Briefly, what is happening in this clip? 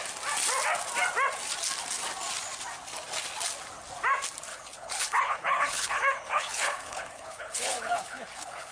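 Boar-hunting dogs yelping and barking, many short high calls overlapping one another.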